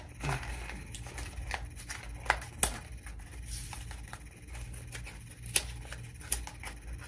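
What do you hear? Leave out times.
Handling noise from a cardboard snack package being turned over and examined: scattered small clicks, taps and scrapes.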